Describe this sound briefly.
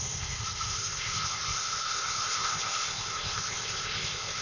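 Cut squid sizzling as it is added to browned onions in a hot steel pan, a steady hiss over a constant low hum.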